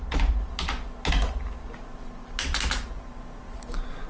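Keystrokes on a computer keyboard as a folder name is typed: a handful of separate key presses, with a quick run of three or four a little past the middle, over a steady low hum.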